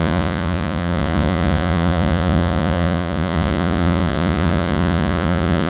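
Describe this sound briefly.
The truck's 6.7-litre diesel engine runs steadily while an alarm beeps slowly and evenly.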